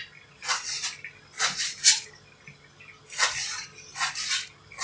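Knife cutting fresh coriander on a cutting board: about six separate, short cuts, unevenly spaced.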